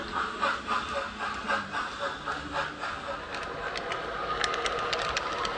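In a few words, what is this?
model train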